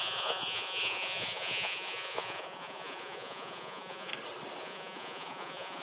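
Outdoor natural ambience: a steady high-pitched hiss of background noise, with a short rising chirp about one and a half seconds in and a few faint clicks.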